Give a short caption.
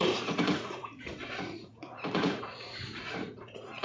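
A person biting into and chewing a slice of pepperoni pizza, with irregular soft mouth and chewing noises.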